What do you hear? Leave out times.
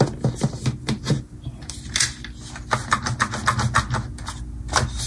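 Clicks and taps of a hand handling a plastic Roco ICE2 HO-scale model train and nudging it on the track.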